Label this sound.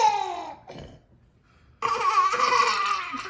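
baby laughter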